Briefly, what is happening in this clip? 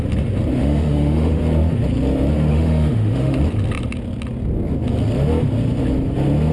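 Yamaha Raptor 700 sport ATV's single-cylinder engine pulling hard under throttle across sand, its pitch rising and falling as the rider works the throttle and gears.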